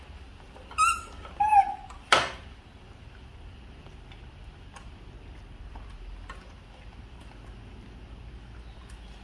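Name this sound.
monkey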